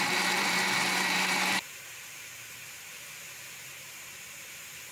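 Electric blender motor running at full speed, grinding tomatoes and yogurt into a paste, then cutting off suddenly about two seconds in. A steady, much quieter hiss follows.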